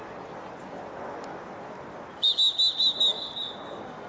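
Referee's whistle blown about two and a half seconds in: a quick run of about five short high blasts running into a longer held note, over steady outdoor background noise.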